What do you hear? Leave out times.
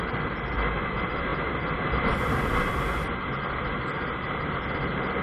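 Honda CBF 125's single-cylinder four-stroke engine running steadily under way, mixed with wind and road noise.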